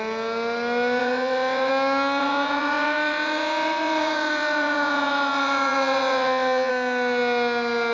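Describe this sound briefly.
Sentry 10V outdoor warning siren sounding a wail.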